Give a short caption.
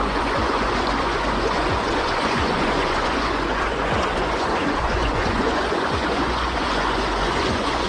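River water flowing steadily over a shallow bed, an even rushing sound.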